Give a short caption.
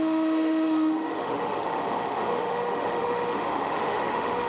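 Shin-Keisei 500-series electric train running, the hum of its nose-suspended traction motors and the wheels on the rails heard from the cab.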